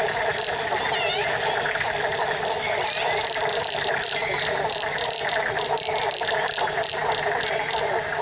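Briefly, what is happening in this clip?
A dense chorus of frogs calling continuously at a lagoon at dusk.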